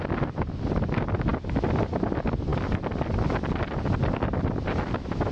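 Storm wind buffeting the microphone in heavy gusts, over the rush of large waves breaking and washing across the shore.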